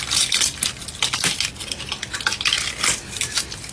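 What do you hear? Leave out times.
A latex layer studded with rhinestones being peeled off skin.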